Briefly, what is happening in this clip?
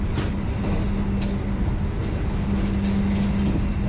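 Running noise of a moving passenger train heard inside the carriage: a steady low rumble with a constant low hum and a few light clicks.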